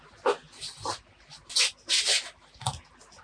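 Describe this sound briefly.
Hands working on a potted bonsai.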